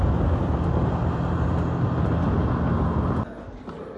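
Motorcycle engine running with loud wind rushing over the microphone, heard from the pillion seat while riding. It cuts off abruptly near the end.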